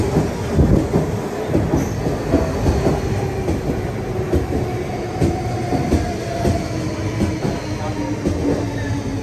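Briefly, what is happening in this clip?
DSB S-train electric multiple unit pulling into a station platform.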